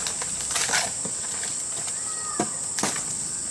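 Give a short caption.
Steady high-pitched drone of insects.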